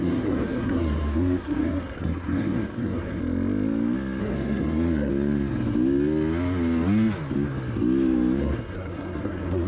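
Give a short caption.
Enduro dirt bike engine revving up and down in repeated bursts as it climbs a steep trail.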